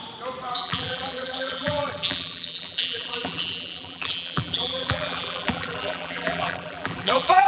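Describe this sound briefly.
Basketball game in a gymnasium: a ball bouncing on the court and scattered knocks from play under steady shouting and chatter from players and the crowd.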